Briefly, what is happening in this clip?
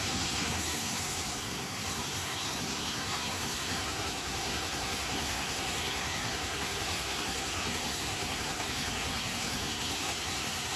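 Band sawmill running steadily as it cuts timber into thin boards: a continuous loud machine noise with the sawing hiss of the blade through wood.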